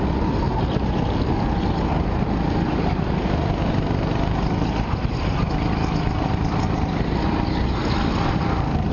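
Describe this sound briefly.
Go-kart engine heard from on board, running hard as the kart laps, its pitch rising and falling as the driver accelerates and lifts through the corners.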